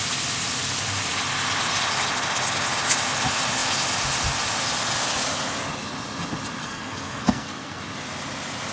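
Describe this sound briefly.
Thin slices of marbled beef sizzling in a sukiyaki pan.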